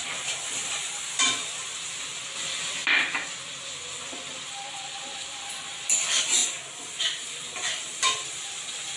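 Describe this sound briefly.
Freshly added cumin paste sizzling in hot oil in a steel kadai, a steady hiss.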